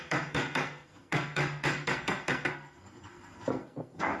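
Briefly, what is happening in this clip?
Hammer blows on a torch-heated iron ring held against a steel block, being beaten back into shape.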